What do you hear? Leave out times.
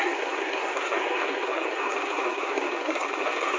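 Diesel engines of a JCB backhoe loader and a Swaraj 735 FE tractor running steadily while the backhoe digs soil, with a few short knocks and clanks.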